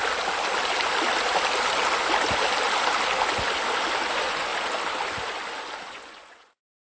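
Steady splashing of running water from a pool's bowl fountains spilling into the water, fading out and ending about six and a half seconds in.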